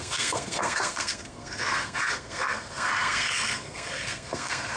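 Patterned scrapbook paper being handled, with a few sharp crinkling clicks about half a second to a second in, then a longer rasping rub as the nozzle of a liquid glue bottle is drawn across the back of the sheet.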